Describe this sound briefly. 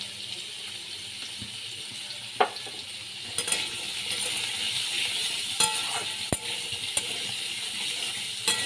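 Diced potatoes sizzling in hot oil in a kadai, stirred with a metal spatula that clinks and scrapes against the pan several times.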